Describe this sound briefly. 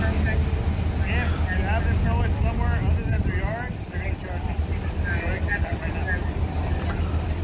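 Steady low rumble of idling emergency-vehicle engines at an accident scene, with people talking at a distance.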